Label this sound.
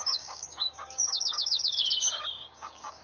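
rooster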